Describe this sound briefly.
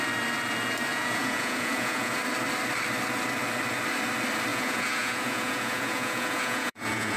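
Panasonic countertop blender running steadily, crushing ice cubes and watermelon chunks into juice, with a steady motor whine.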